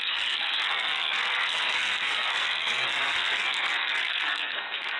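Audience applauding loudly, a dense clatter of many clapping hands that dies away near the end.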